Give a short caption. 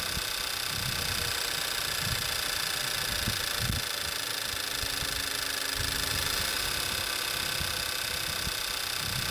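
Audi A5 Sportback's turbocharged TFSI petrol engine idling steadily, heard close up in the open engine bay, with a steady mechanical whir.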